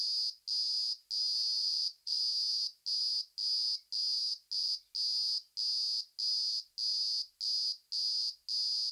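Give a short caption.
Green grocer cicada calling.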